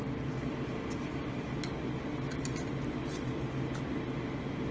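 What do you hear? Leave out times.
Blower of a homemade laminar flow hood running with a steady hum. Faint clicks and crinkles from a plastic petri dish being handled and sealed with parafilm.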